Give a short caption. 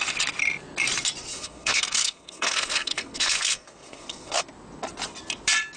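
Small metal sewing-machine attachments being handled in a metal tray: irregular sharp clinks and rattles of metal on metal, with some scraping.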